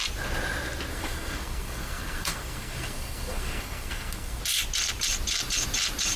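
WD-40 aerosol spray squirted through its straw in short hissing puffs, about eight in quick succession over the last two seconds, flushing out the lawnmower carburettor's jets and passages after cleaning. A single sharp click comes earlier.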